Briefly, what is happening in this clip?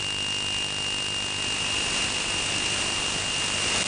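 Steady hiss with a constant high-pitched whine and a few brief crackles, picked up by the Bixler 2 FPV plane's onboard video-link audio in flight.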